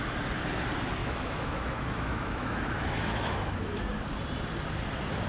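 Busy road traffic: cars and buses passing steadily, a dense low rumble of engines and tyres, swelling briefly about two and a half seconds in as a vehicle goes by.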